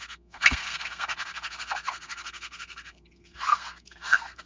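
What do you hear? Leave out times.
Plastic squeegee scraping over a fabric sheet laid on resin-wet carbon fiber cloth.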